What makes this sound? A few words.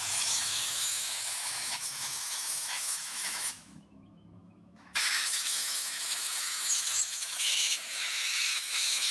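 air gun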